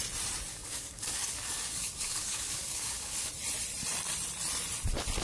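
Hands rustling and scraping through crumbly leaf compost and soil in a grow bag. The leaves have rotted down into compost. A few loud, dull thumps come near the end.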